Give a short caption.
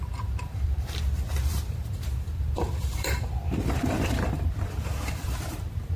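Packing material being handled.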